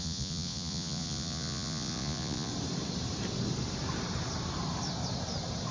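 Steady outdoor background noise: a low rumble under a high hiss, with a few faint high chirps about four and a half seconds in.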